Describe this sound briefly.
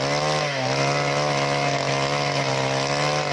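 Handheld two-stroke petrol earth auger running hard while boring a hole in soil. The engine note sags and recovers several times as the bit works into the ground.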